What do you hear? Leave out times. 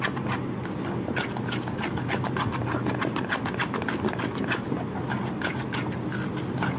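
Thick mango batter being beaten and mixed by hand in a bowl.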